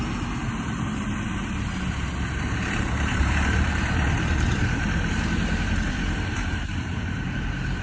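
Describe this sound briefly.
Ice cream van's engine running as it drives past.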